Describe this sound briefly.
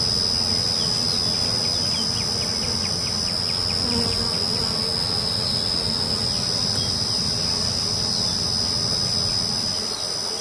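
Steady high-pitched drone of insects in the surrounding vegetation, with honeybees buzzing around an open hive.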